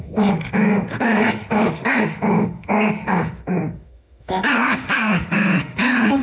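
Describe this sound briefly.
Young puppies play-fighting.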